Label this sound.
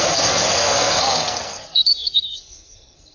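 waterfall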